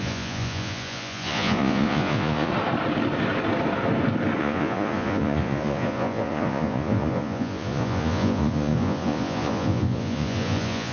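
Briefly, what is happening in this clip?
Heavy rain pouring down in a thunderstorm, with thunder rumbling underneath.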